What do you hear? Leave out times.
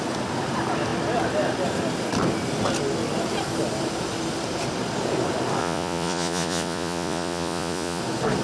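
An SUV's engine running at low speed under a murmur of voices.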